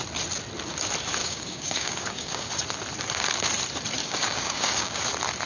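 Dry fallen leaves and twigs crackling and rustling under a hand parting wild garlic (ramsons) plants, with a denser burst of crackling about three seconds in.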